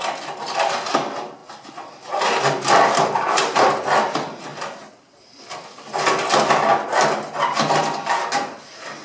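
A sheet-metal plate sliding and scraping in its metal slot under a wood-burning stove's oven as it is worked back into place, in about four rattling, scraping spells with short pauses between. The last spell is the loudest.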